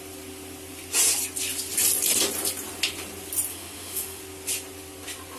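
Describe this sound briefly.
Steel ladle scraping and knocking against an aluminium pot while stirring browned onions in oil.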